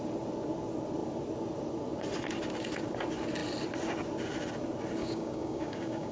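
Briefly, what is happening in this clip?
Steady hum of an air conditioner running.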